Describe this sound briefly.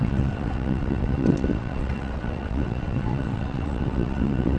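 Street traffic at a city crossing: engines run and vehicles pass.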